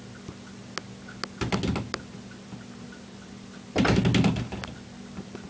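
Dayton 4C854 56-inch heavy-duty commercial ceiling fan running with a faint, steady low hum. Over it come a few sharp clicks and, about four seconds in, a short rattling clatter of knocks, the loudest sound.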